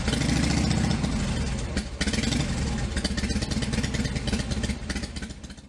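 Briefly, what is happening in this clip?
Suzuki Boulevard C50's V-twin engine running and being revved several times, the pitch rising and falling with each blip of the throttle.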